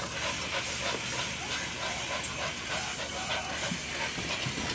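Small fluffy white dogs panting and scuffling close by as they play, with many short, soft irregular rustles.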